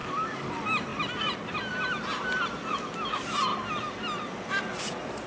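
Gulls calling in a quick flurry of short, yelping cries, busiest in the middle and trailing off near the end, over the steady low hum of a tugboat's engine.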